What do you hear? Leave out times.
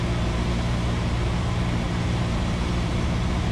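Cessna 172's piston engine and propeller running steadily, heard inside the cabin on final approach to landing.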